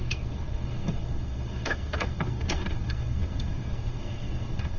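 Light, sharp clicks, scattered irregularly, of a hand Allen wrench tightening the bolts into the T-nuts of a Goose Gear platform's front cover piece, over a low steady hum.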